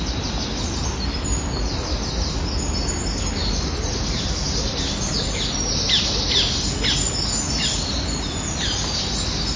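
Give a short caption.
Small birds chirping and twittering outdoors.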